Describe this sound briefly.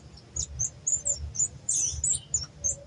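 Birds giving many short, high chirps at an irregular pace, some calls sliding steeply down in pitch.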